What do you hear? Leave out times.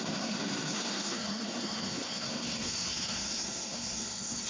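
Intermodal freight cars, double-stack container well cars and trailer flatcars, rolling steadily past: the continuous rumble of steel wheels on rail, with a high-pitched wheel squeal that comes and goes.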